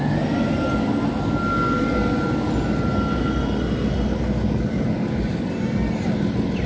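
City street traffic: a steady low rumble of truck and car engines, with a thin steady whine from about half a second to three and a half seconds in.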